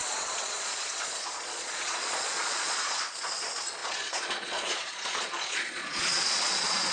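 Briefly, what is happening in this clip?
Plastic dominoes toppling by the hundreds through long lines and large filled fields.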